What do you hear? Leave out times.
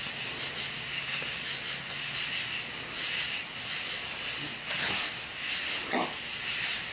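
Cats yowling and caterwauling.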